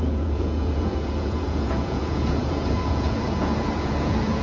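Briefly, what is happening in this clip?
Loud, steady rumble of train wheels on rails and rushing air, heard from the open doorway of a moving train, as a passenger train hauled by an electric locomotive passes on the adjacent track.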